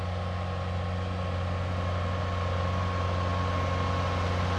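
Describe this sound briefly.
Farm tractor engine running steadily under load while it pulls a cultivator across a field, growing slowly louder as the tractor comes closer.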